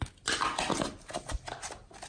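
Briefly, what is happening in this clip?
Soft clay and slime being squeezed, pulled apart and poked by hand, giving a string of short sticky clicks and crackles.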